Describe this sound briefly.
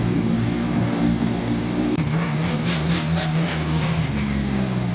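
Rally car engines idling steadily.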